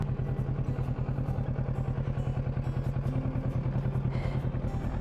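Kawasaki Ninja 650's parallel-twin engine idling steadily, with a fast, even pulse.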